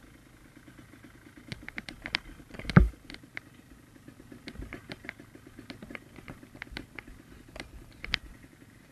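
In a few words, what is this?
engine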